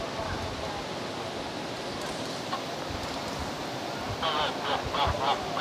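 Steady hum of a large indoor sports hall, then near the end a burst of loud, high-pitched shouting voices lasting about a second and a half.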